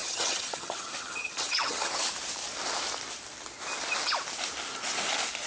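Footsteps crunching and rustling through dry fallen leaves, in irregular strokes, with a few short high chirps.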